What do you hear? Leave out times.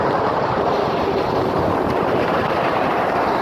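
Wind rushing over a microphone held out on a selfie stick, stirred up by riding an electric unicycle.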